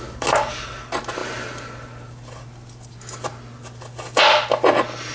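Chef's knife slicing garlic cloves on a plastic cutting board: a few scattered soft cuts and taps, the loudest a quick cluster about four and a half seconds in.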